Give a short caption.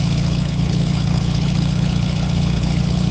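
1970 VW Karmann Ghia's air-cooled 1.6-litre flat-four boxer engine being started from cold.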